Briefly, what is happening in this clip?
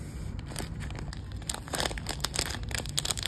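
Small clear abacus beads poured from a plastic zip bag onto a hard tabletop: first a quick crinkle of the bag.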